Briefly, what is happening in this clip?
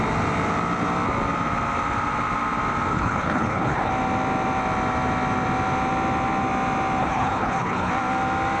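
Sport motorcycle engine pulling hard at speed, heard from onboard. Its pitch rises and falls gently as the throttle and revs change.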